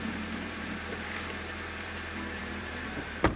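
Parked car's engine idling with a steady low hum, broken by a light knock at the start and a sharp knock near the end.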